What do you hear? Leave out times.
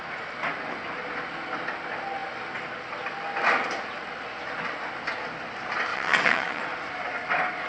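A diesel backhoe loader running as it breaks down a brick-and-concrete building, with several sharp cracks of masonry giving way, plus the background murmur of a watching crowd.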